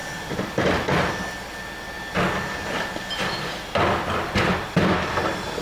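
Plastic recycling carts knocking against the rear hopper of a rear-loading garbage truck as they are tipped, with recyclables clattering in: about half a dozen sharp bangs and thuds, the loudest about four and a half seconds in. The truck's engine idles steadily underneath.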